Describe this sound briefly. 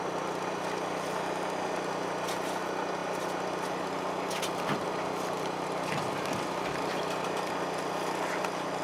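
Small engine running steadily at a constant speed, with a few light knocks or clicks over it.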